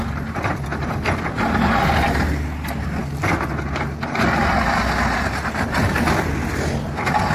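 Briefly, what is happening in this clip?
Caterpillar excavator scarifying an old DBST asphalt road surface: the bucket scrapes and cracks the bitumen layer in irregular bursts of knocks and grinding over the diesel engine.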